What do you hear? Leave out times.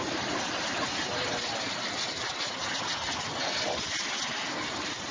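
Water spraying from a hose spray nozzle onto the engine to rinse off spilled coolant.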